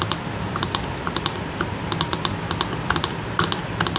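Quick, irregular light clicks of a computer mouse, several a second, some in close pairs, as images are stepped through one by one in an image viewer.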